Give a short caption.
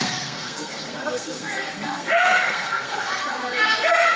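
Small dog barking in short, high-pitched yips that fall in pitch, a handful spread through the run.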